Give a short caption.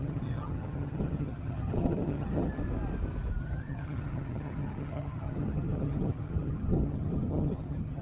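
Busy roadside: a steady low rumble of motor traffic and engines.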